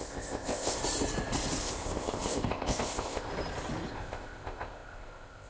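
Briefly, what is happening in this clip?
JR Kyushu KiHa 66 series diesel railcar passing at speed, its wheels clattering over the rail joints.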